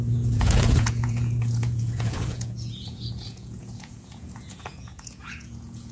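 A flock of wattled starlings at a feeding dish: a burst of wing flapping about half a second in, then a few short, high calls and scattered light clicks from pecking.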